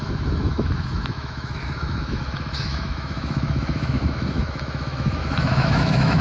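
Cummins turbo-diesel inline-six of a Ram heavy-duty pickup running at low speed as the truck drives through mud, a steady rumble that grows louder near the end as the truck passes close by.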